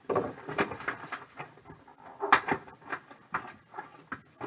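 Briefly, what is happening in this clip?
Hands tearing the plastic wrap off a sealed trading-card box and opening it: crinkling and rustling of cellophane, with several sharp clicks and knocks of the cardboard and hard plastic card holders.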